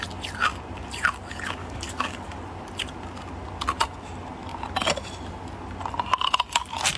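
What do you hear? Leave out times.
Clear hard ice being bitten and chewed.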